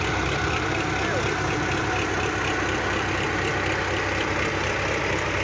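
Tractor diesel engine idling steadily, with people's voices over it.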